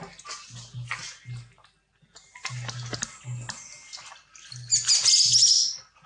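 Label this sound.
monkey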